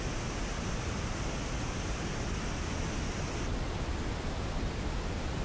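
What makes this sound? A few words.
pink noise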